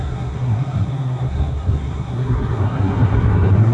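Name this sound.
rumble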